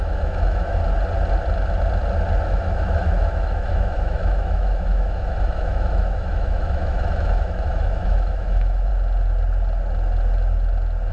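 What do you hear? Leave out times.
Light sport aircraft's engine and propeller heard from inside the cockpit, a steady loud drone mixed with airflow noise on a landing approach.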